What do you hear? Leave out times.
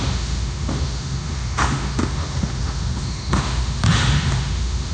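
Basketball bouncing on a hardwood gym floor and off the rim and backboard, in irregular thumps with a handful of much louder bangs, over a steady low hum.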